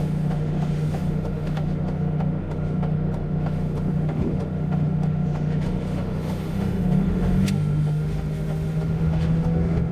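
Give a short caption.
Chevrolet Cavalier driving, heard from inside the cabin: a steady low engine and road drone that shifts in pitch a few times as the car changes speed.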